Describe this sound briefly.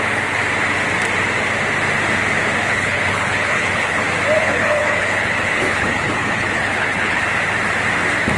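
Steady running noise of an induction cap-sealing line: the induction cap sealer and its bottle conveyor, a constant hiss with a strong high band.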